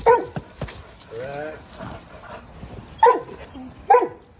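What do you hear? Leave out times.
A dog barking: single short, sharp barks at irregular spacing, about eight in all, with quieter gaps between.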